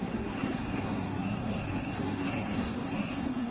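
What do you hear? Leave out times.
Bus engine heard from inside the saloon.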